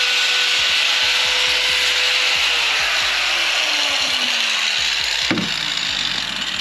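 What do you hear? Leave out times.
Corded angle grinder cutting and grinding a metal fuel pressure regulator bracket held in a vise, a loud continuous grinding hiss.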